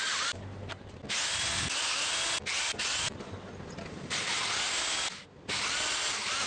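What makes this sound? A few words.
electric drill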